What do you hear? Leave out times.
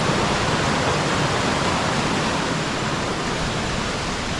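Sycamore Creek rushing steadily, swollen with recent rain.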